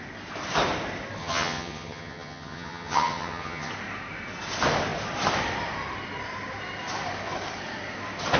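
Karate gi snapping sharply with quick punches, mostly in pairs: two strikes about half a second in, two about four and a half seconds in and two near the end, with a single sharper crack about two and a half seconds in.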